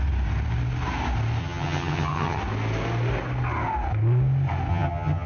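Ten-wheeler truck's diesel engine revving hard in several pulls as it drives off, its pitch stepping up and down between them, with a few short falling whistles above it.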